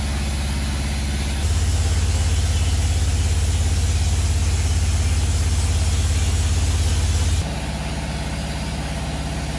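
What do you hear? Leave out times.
Sandblasting: a steady rushing hiss of abrasive blast over the low, even hum of a running engine.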